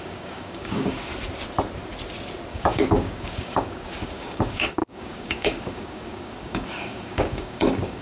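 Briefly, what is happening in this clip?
Metal potato masher knocking against a glass mixing bowl as boiled potatoes are mashed by hand.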